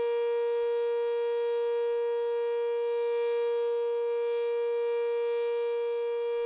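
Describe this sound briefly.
Sentry 3V8 tornado siren, installed in the early 1970s, sounding its Alert signal: one loud steady tone.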